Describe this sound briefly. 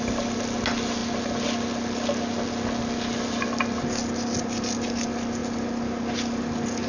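Mixed-grain risotto sizzling softly in a stainless steel pan, over a steady low hum.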